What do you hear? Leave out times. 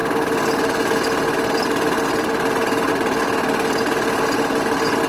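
Film projector running: a steady mechanical whirr with a constant hum whose pitch never changes, and faint ticks now and then.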